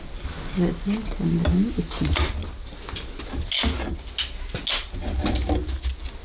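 Metal skewers and the rod carrying them clinking and knocking as chickens are hung inside a clay tandoor, a few sharp clacks, the loudest about three and a half and four and a half seconds in.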